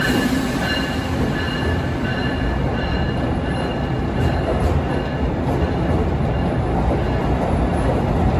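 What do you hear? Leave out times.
Amtrak Siemens ACS-64 electric locomotive and its Amfleet passenger cars rolling past close by in an underground station, a steady rumble of wheels on rails.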